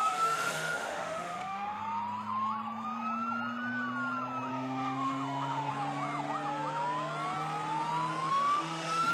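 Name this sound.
siren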